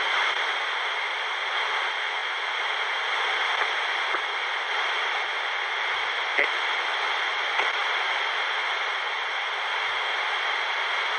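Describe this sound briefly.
Sony pocket AM radio used as a spirit box, giving a steady hiss of static as its tuning moves across the AM band.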